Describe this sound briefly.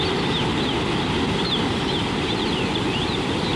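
Outdoor ambience: a steady low rush of wind with a few low thumps of wind on the microphone, and small birds giving many brief high chirps throughout.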